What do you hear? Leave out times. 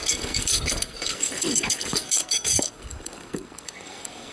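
Fishing gear being handled: rustling of a fabric rod bag and light metallic clinks from the rig's rings, swivel and sinker.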